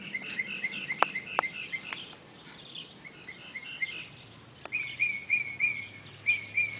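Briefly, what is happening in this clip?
Chorus of small animal calls.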